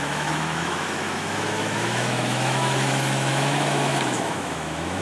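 Toyota Land Cruiser 100-series engine working under load on a steep off-road climb. The revs rise at the start, hold steady and loudest for a couple of seconds, then drop back near the end.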